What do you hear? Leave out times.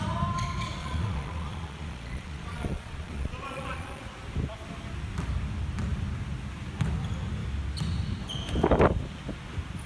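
Basketball being dribbled and bounced on a wooden sports-hall floor during a game, with sneakers squeaking and players calling out.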